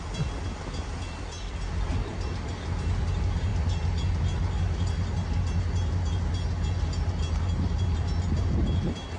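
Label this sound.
freight train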